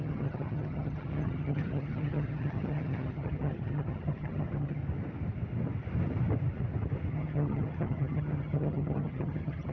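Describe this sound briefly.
Steady rumble and rush of wind and vehicle noise, picked up while moving along a road at riding speed.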